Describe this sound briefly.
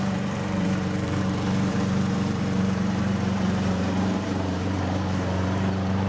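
Honda self-propelled walk-behind lawn mower's single-cylinder four-stroke engine running steadily while cutting grass, a loud, constant drone at one speed.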